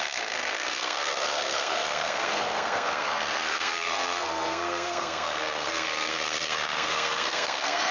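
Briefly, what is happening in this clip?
Several 500 cc kart cross buggies racing on dirt, their engines revving up and down together as they accelerate out of corners and lift off into them.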